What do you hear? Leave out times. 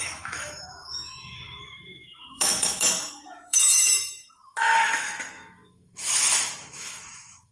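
Stainless steel plate being handled and set down on a hard floor: a series of sharp metallic clanks and clinks, some ringing briefly.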